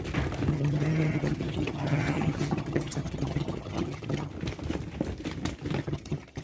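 Sheep bleating twice, briefly, about one and two seconds in, over the constant scuffle and patter of many hooves as the flock of sheep and lambs moves about.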